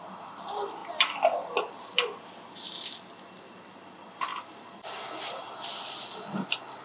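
Lula kebab, peppers and aubergines grilling over charcoal: a sizzling hiss with scattered pops and crackles. The sizzle grows louder a little past halfway, then eases.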